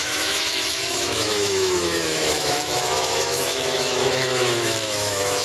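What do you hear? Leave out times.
Several MotoGP racing motorcycles with 1000 cc four-cylinder engines at high revs going through a corner, their engines overlapping as the pitch repeatedly falls and rises again.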